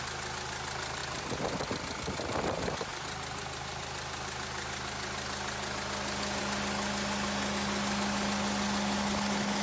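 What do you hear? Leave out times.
Hyundai Terracan 2.9 CRDi four-cylinder common-rail diesel idling steadily, heard with the bonnet open.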